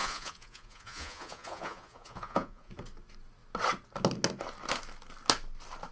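Plastic wrapping crinkling and tearing as a retail blaster box of trading cards is handled and unwrapped, in a rustle followed by irregular sharp crackles.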